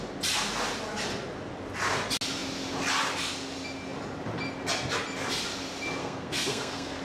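A handheld barcode scanner beeping with short high beeps, several times in the second half, as boxes are scanned. Around it come repeated short bursts of hiss, the loudest sounds, over a steady low hum.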